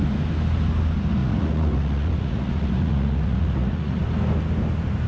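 Tour boat's engines running steadily at cruising speed, a constant low drone, with wind buffeting the microphone and the rush of the churning wake.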